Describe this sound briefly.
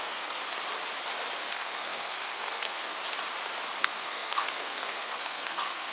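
Steady rain falling: an even hiss with frequent, irregular sharp ticks of individual drops.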